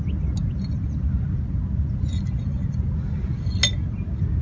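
Water-filled plastic jar with a screw lid being handled and turned, giving a few light clicks and one sharper click near the end, over a steady low rumble.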